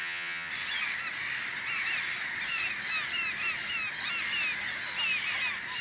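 A flock of black-headed gulls calling together: many short, shrill, up-and-down calls overlapping in a dense, continuous chorus.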